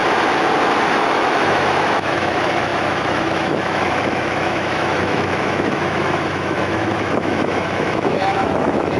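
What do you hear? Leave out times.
Engines of a tin-mining suction boat running steadily and loudly, with wind buffeting the microphone.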